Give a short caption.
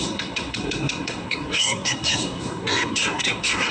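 Ringneck parakeet calling: short rising squawks, a quick run of clicks, more rising calls.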